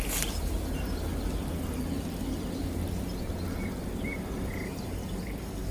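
Outdoor ambience: a steady low rumble with a few short, faint bird chirps about three and a half to four and a half seconds in.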